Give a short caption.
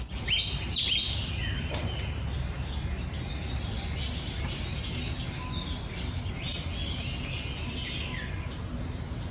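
Birds chirping and calling steadily in short high notes.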